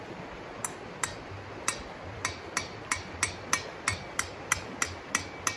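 Metal tent stake being hammered in with a mallet: a run of sharp knocks with a metallic ring, starting about a second in and quickening to about three a second.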